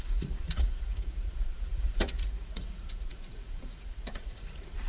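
Scattered light knocks and ticks of a landed fish and fishing line being handled on a boat, with a few sharper knocks spread through, over a steady low rumble.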